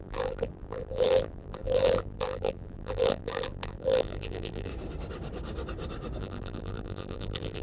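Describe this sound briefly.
Hand file rasping across a steel knife blank held in a vise, shaping the blade.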